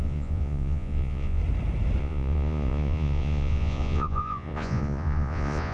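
Wind buffeting a handheld action camera's microphone during a paraglider flight: a steady, heavy low rumble of airflow.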